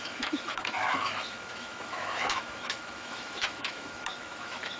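Dogs' claws clicking and tapping irregularly on wooden deck boards, with brief scuffling, as a Siberian husky and a beagle puppy wrestle.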